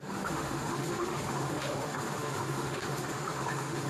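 Thick chicken curry gravy simmering in a metal kadhai on a gas burner, bubbling with a steady patter of small irregular pops.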